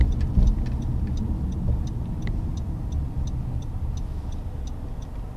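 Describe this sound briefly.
Steady low engine and tyre rumble inside a Honda Civic's cabin as it drives.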